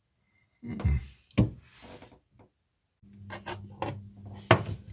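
A few sharp knocks and scrapes of handling among the pipes and fittings behind a bath panel. About three seconds in, a steady low hum sets in under further small knocks and one loud click.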